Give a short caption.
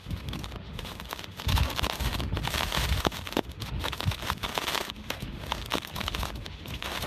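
Strong gusting wind in a blizzard buffeting the microphone: a loud, crackling rush of noise that surges and drops with each gust, with wind-driven snow hissing.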